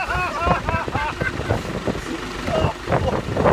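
Isuzu Trooper 4x4 driving slowly through deep mud, its engine running under load, with voices and laughter over it in the first second or so.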